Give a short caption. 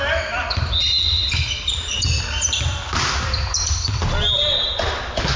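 Indoor volleyball play in a reverberant sports hall: players calling out to each other, the ball being struck and bouncing on the floor, and several short, high squeaks.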